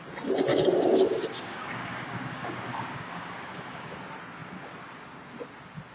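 A bird calling outdoors: one low call lasting under a second about half a second in, with a few faint high chirps, over steady background noise.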